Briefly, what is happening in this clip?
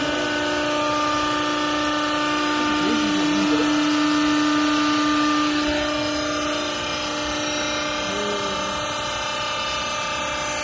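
Hydraulic pump motor of a vertical used-clothes baler running with a steady hum and whine while the press plate drives down to compress the clothes.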